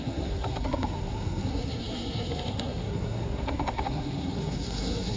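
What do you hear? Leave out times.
Slowed-down live sound from a bird feeder where house sparrows are feeding and flapping, drawn out into a low, murky rumble that sounds creepy.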